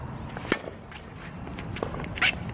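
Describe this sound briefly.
Tennis balls struck back and forth in a rally on a hard court: sharp pops of the Tecnifibre TFight ISO 300 racquet's strings and the partner's racquet hitting the ball, with the ball bouncing on the court.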